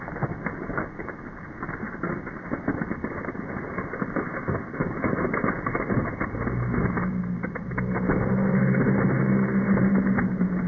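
Coke-and-Mentos fountain spraying foam out of a plastic bottle and spattering onto concrete, played back in slow motion so it comes through as faint, deep crackling and popping. A low hum joins in over the last few seconds.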